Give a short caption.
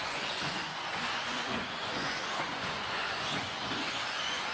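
Electric RC off-road buggies racing on an indoor track: high-pitched motor whines rise and fall over a steady din of cars and hall echo.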